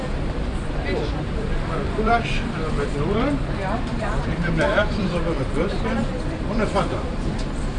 essen, flachsmarkt, gulaschkanone
Am Markt zum Mittag. Menschen bestellen Essen an einer Gulaschkanone. Einem Markwagen de lokalen Eintopf anbietet.
At the market at noon. People ordering food at the gulaschkanone - a market wagon that sells local stew.
Projekt - Stadtklang//: Hörorte - topographic field recordings and social ambiences